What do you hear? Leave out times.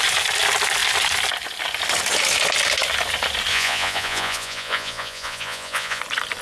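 Chicken drumsticks deep-frying in a wide pan of hot oil.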